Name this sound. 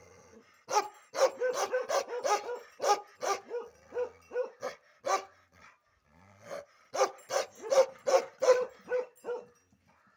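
dog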